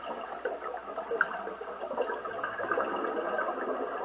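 Underwater sound of scuba exhaust bubbles in a pool: a steady bubbling, gurgling wash full of small crackles.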